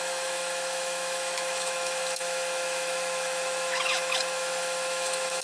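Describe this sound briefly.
Industrial sewing machine's electric motor humming steadily while the machine stands without stitching.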